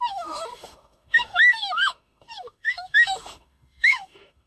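Jack Russell terrier whining in a string of short, high whimpers that rise and fall in pitch, with brief gaps between them: the excited whining of a dog pestering to have the gun case in front of her opened.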